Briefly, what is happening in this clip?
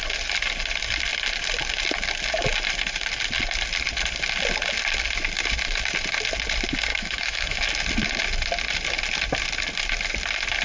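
Underwater ambience picked up by a camera held under the sea surface: a steady hiss full of a dense crackle of faint clicks, with a few sharper ticks now and then.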